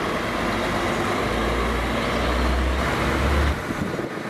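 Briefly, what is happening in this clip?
MAN garbage truck driving by with its diesel engine running, over steady street traffic noise.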